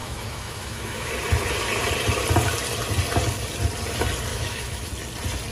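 Hot braised shark pieces and their sauce scraped out of a wok with a silicone spatula into a glass bowl: the sauce hissing and bubbling, swelling about half a second in, with a few light knocks of the spatula against the pan.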